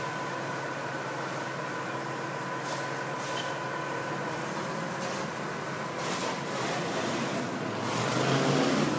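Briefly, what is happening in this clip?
Fire hoses spraying water onto a burning car, a steady hiss as the jets turn the fire to steam, over the even drone of an engine or pump running.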